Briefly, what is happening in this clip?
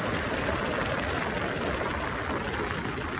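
Motorcycle running at road speed, its engine drone mixed with wind rushing over the microphone.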